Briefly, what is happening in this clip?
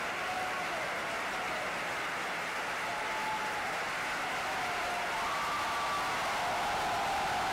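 Audience ovation: loud, steady applause and cheering, with single voices calling out above it.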